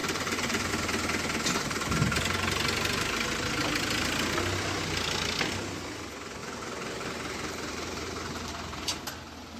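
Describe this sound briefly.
Fiat 70-56 tractor's diesel engine running under load while its front loader scoops and lifts manure.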